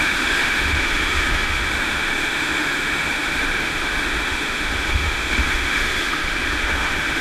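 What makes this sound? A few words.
river rapids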